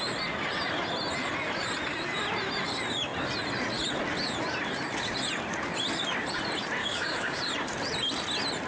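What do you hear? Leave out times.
Penguin colony calling: a dense chorus of short, high chirping calls.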